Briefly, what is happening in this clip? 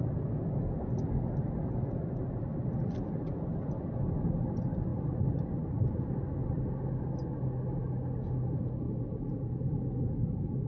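Car driving at steady speed, heard from inside the cabin: a steady low rumble of engine and road noise, with a few faint ticks and rattles.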